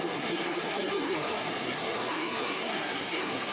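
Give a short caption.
Tokyo Metro Ginza Line 01 series subway train pulling out of the station and accelerating away: steady wheel-on-rail running noise with motor tones that rise in pitch as it gathers speed, echoing in the underground platform.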